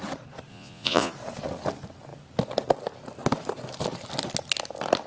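Cardboard trading-card blaster box being opened by hand: irregular crinkles, scrapes and sharp clicks of cardboard and packaging, with a few louder snaps about a second in and around the middle.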